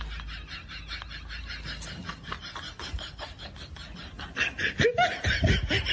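A man laughing into a spinning electric fan, the blades chopping his voice into a rapid, even stutter. It grows louder near the end, with rising and falling pitch.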